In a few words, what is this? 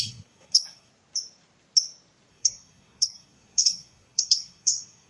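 lovebird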